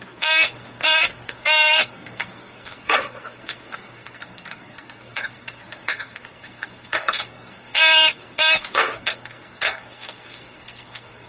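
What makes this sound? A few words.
desoldering gun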